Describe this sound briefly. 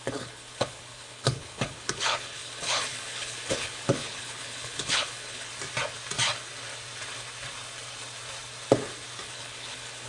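A cooking utensil stirring and knocking in a pan of ground beef, in many irregular clicks and scrapes over a faint sizzle.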